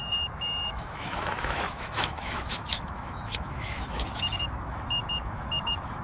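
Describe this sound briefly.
Handheld metal-detecting pinpointer beeping as it is probed into a dug hole.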